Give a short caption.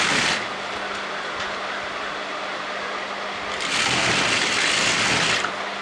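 Sewing machine stitching a thin gold lace trim onto a neckline, in two runs.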